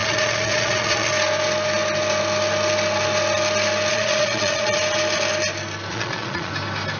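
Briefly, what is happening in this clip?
Jet variable-speed bandsaw cutting 4 mm 12C27 stainless steel plate: a steady whine and hiss of the blade in the cut.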